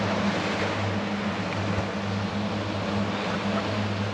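Twin Mercury Verado 250 hp V8 outboard motors running with a steady low hum, over the rush of water in the wake and wind.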